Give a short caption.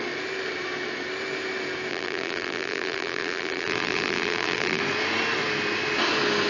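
International-brand electric jug blender running steadily as it purées corn kernels into a smooth yellow batter, its motor whine rising a little in two steps.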